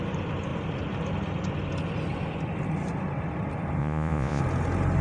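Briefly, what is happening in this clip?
Car engine and road noise heard from inside the cabin while driving, a steady low hum whose engine note shifts a few times as the car speeds up and slows. Occasional small clicks and rattles.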